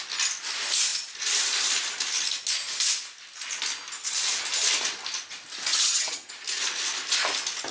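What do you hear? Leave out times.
Loose metal champagne capsules clinking and rattling against one another as they are sorted by hand, a continuous run of small metallic clicks.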